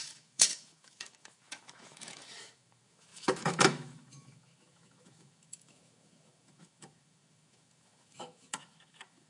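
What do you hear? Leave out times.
Heavy-duty plumbing pliers clicking, knocking and scraping against the metal mounting pins and base plate of a small refrigerator compressor, worked roughly to pull the pins out.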